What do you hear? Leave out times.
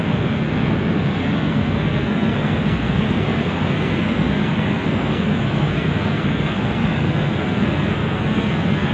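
Steady, loud drone of a passenger ferry under way: its engine hum mixed with the rush of water past the hull.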